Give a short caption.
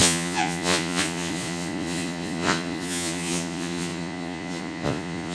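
Bread dough being kneaded by hand on a countertop.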